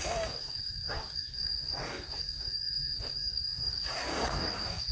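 Splashing in river water as a person moves through it: a splash trailing off right at the start and another about four seconds in. A steady high-pitched insect drone runs under it.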